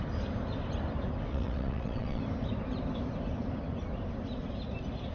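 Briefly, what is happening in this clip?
Low rumble of a Norfolk Southern doublestack freight train rolling away, fading slowly.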